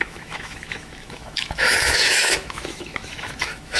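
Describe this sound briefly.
Close-miked slurping of thick udon noodles and broth from a wooden ladle.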